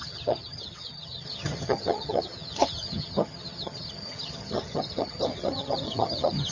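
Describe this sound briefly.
Domestic chickens clucking quietly in short, irregular notes, with a steady high insect buzz behind them.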